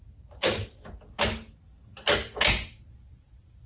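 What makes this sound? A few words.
gear shifter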